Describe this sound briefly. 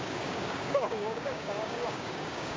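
River rapids rushing steadily over rocks in white water.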